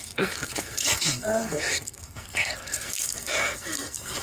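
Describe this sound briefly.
Water running from an outdoor spigot and dripping and splashing onto the ground, with a man's short pained groans and gasps.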